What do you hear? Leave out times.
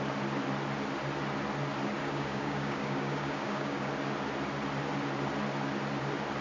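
Large metal drum fan running steadily: an even rush of air over a low, constant hum, with no change in speed.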